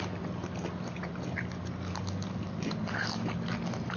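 A child chewing a mouthful of food, with soft, scattered mouth clicks and smacks, a few a little louder about three seconds in.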